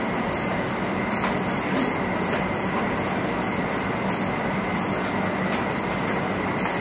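A cricket chirping steadily, short high chirps about three times a second.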